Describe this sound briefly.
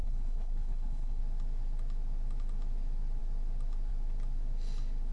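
A loud steady low hum runs throughout.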